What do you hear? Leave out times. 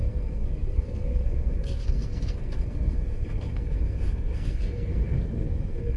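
Steady low rumble of an InterCity 225 Mark 4 passenger coach running at speed on the rails behind a Class 91 electric locomotive, heard from inside the saloon, with a faint steady hum.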